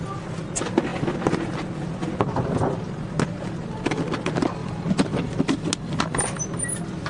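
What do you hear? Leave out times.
Plastic food tubs and storage-box lids knocking and clattering on a stainless-steel worktable.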